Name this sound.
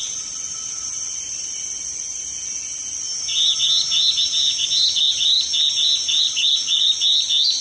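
bulbul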